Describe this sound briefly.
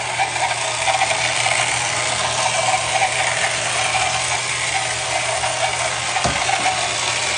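Toy outboard motor of a 1968 Ideal Motorific Boaterific Avenger boat running steadily in a bathtub, its small electric motor and gears turning the propeller. A few faint knocks come through as the hull bumps the tub wall.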